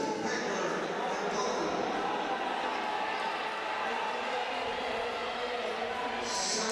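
Steady crowd murmur and ambience of a large indoor track arena, with faint indistinct voices in the hall.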